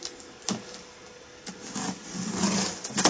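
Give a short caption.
A knife slits the packing tape on a cardboard box, with scratchy scraping and scattered clicks. It ends in a loud burst of crackling cardboard and tape as the box flaps are pulled open.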